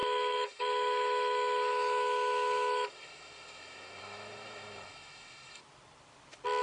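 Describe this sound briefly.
Car horn held in long blasts, two notes sounding together.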